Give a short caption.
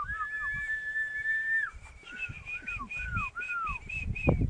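Tuneful whistling in repeating phrases: long held notes, warbling trills and groups of short falling chirps. A few low thumps come in under it.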